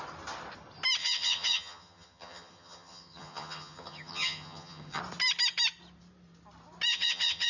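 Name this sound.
parakeet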